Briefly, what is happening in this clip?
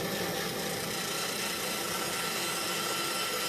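Irregular clicks and scraping as a bandsaw's tilting table is set to an angle.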